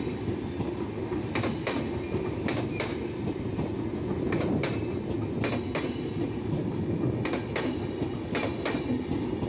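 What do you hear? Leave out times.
Express-train passenger coaches rolling past as the train arrives. A steady rumble of wheels and bogies runs throughout, with sharp, irregular clicks and clatter as the wheels cross rail joints.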